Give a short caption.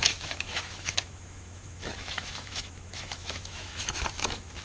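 Paper rustling, crinkling and light tapping as journal pages are turned and paper pieces are handled.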